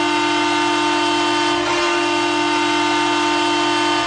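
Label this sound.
goal horn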